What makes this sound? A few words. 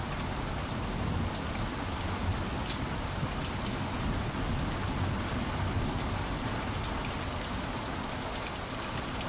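rain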